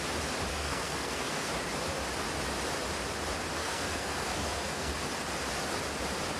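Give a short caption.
Steady rush of white water churning and pouring through the open channel of a fairground river rafting ride.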